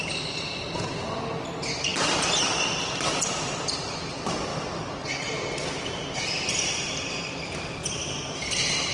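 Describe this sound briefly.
Badminton rally.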